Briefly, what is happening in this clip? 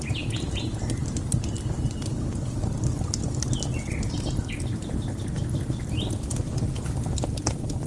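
Wood fire crackling over a steady low rumble, with songbirds chirping and trilling on and off throughout.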